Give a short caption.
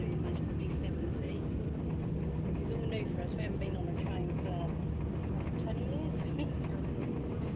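Steady low rumble and hum of a passenger train, heard from inside the carriage, with faint voices over it.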